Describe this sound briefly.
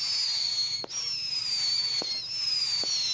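WECO Final Showdown compound firework (13 mm calibre) firing.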